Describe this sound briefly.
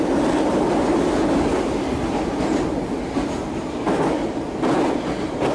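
Kita-Osaka Kyuko electric train running, heard from inside the front car.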